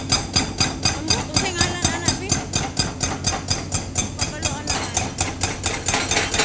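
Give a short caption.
Excavator-mounted hydraulic breaker pounding the road surface.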